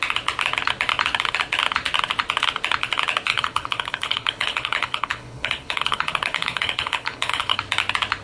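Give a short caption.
Fast, continuous typing on a Shelby80 mechanical keyboard with lubed and filmed Nebula switches in an aluminum plate, fully foam-dampened, with CRP Desko R4 keycaps: a dense stream of keystroke clacks with brief pauses now and then.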